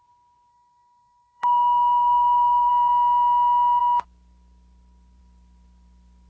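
Steady 1 kHz reference tone of a television bars-and-tone line-up, faint at first, then loud for about two and a half seconds from about one and a half seconds in before it cuts off suddenly, leaving a low hum.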